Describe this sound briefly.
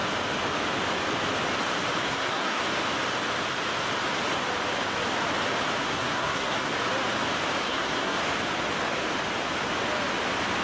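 Heavy rain pouring steadily, a dense, even hiss of downpour falling through tree leaves and splashing on puddled pavement.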